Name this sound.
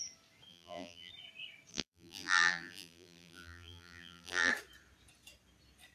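crow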